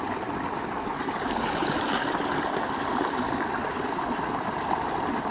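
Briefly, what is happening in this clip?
A small creek running steadily over stone and concrete into shallow man-made pools, an even rush of water.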